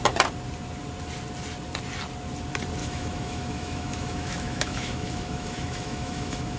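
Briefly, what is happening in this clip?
Steady low mechanical hum with a faint constant tone, under soft scattered clicks and scrapes as diced raw beef is tipped into a plastic bowl and stirred with a plastic spoon.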